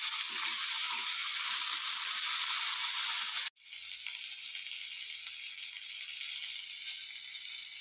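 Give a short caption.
Crabs frying in oil in a wok, a steady sizzle.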